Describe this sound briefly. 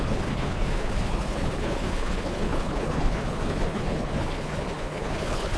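Breaking waves and wind buffeting the microphone, with the low drone of a boat's twin outboard motors underneath.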